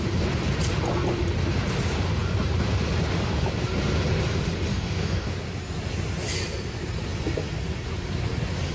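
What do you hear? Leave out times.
Freight train rolling past.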